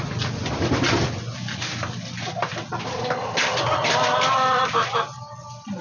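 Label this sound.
rooster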